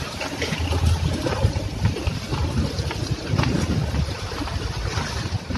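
Wind buffeting the microphone: a low, uneven, gusting rumble.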